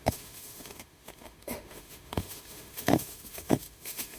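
Digging into leaf-littered forest soil by hand to unearth a deodeok root: a string of irregular scrapes and knocks, roughly one every half second to a second.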